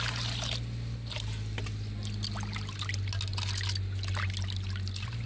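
Water poured into a steel kadhai holding cut small fish, the stream stopping about half a second in; then hands swishing and rubbing the fish in the water, with small splashes and sloshing. A steady low hum runs underneath.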